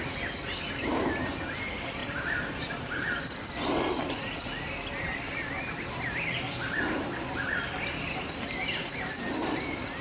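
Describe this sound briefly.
Chorus of calling insects.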